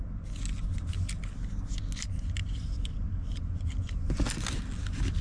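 Small clicks and rattles of a flip-key car fob being handled, with one sharp snap about two seconds in as the key blade flips out. A steady low hum runs underneath.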